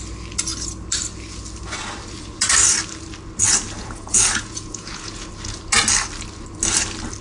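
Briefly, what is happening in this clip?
Handling a stainless steel mixing bowl of salad.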